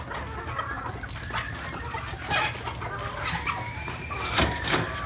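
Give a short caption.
Several chickens clucking, with roosters crowing now and then, and a few sharp knocks among the calls over a steady low hum.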